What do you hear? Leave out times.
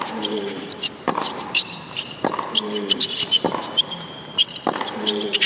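Long tennis rally on an indoor hard court.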